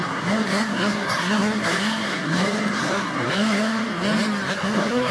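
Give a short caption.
Several kids' mini motocross bikes running together at a starting gate, their riders blipping the throttles so that the engine notes rise and fall over one another without a break. This is the revving held at the line while waiting for the gate to drop.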